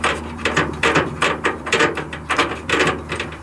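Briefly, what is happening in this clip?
A socket ratchet clicking rapidly and almost without pause as 10 mm bolts are unscrewed from the underside of a Jeep hood, over a steady low hum.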